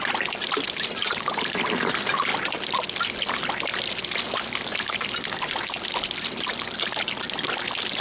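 Water pouring from a canteen into a man's open mouth and splashing over his face, a faint continuous trickle with many small irregular splatters.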